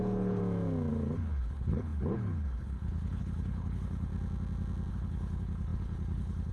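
Yamaha R1 motorcycle's crossplane inline-four through an aftermarket exhaust. Its revs are held, then drop away about half a second in, followed by two quick throttle blips, after which the engine settles into a low, pulsing rumble at low revs.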